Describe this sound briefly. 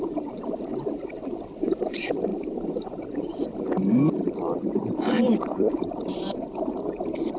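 ITC spirit-box style audio: a rapid stream of short, chopped fragments of reversed, remixed speech, broken up with clicks and bursts of hiss, over a faint steady high whine.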